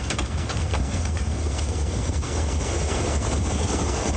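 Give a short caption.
Hurried footsteps crunching through snow, with rustling as someone pushes through conifer branches, over a steady low wind rumble.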